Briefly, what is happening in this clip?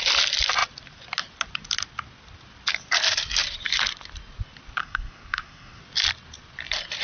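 A person chewing crunchy food close to the microphone.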